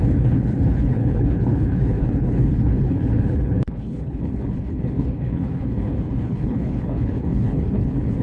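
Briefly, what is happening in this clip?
Airbus A320 cabin noise in flight: a steady low rumble of the CFM56 engines and airflow.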